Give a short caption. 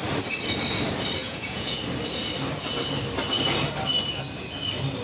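State Railway of Thailand passenger train rolling slowly in, its steel wheels and brakes squealing in several high tones over a low rumble and clatter.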